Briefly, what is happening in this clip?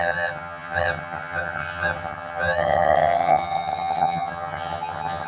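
Nokta Double Score metal detector sounding target tones as the coil passes over a buried target that reads 44 and is iffy among trash: short beeps and warbling tones.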